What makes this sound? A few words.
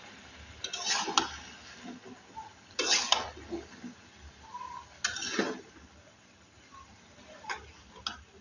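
stirring pan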